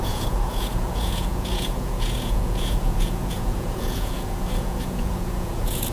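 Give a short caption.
Soluna safety razor scraping through lathered stubble in quick, short repeated strokes, in runs broken by a couple of brief pauses.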